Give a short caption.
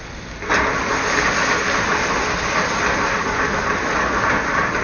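Mixed seafood searing in a very hot buttered frying pan over a high gas flame.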